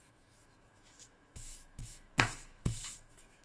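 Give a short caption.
A plastic bottle set down on a tabletop with one sharp knock.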